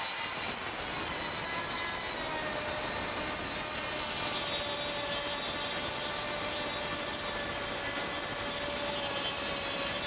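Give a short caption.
Makita 40V XGT brushless rear-handle 7-1/4-inch circular saw ripping lengthwise down a long board in one continuous cut. The motor's steady whine runs under the blade's hiss through the wood and sinks a little in pitch as the saw slows slightly under the sustained load.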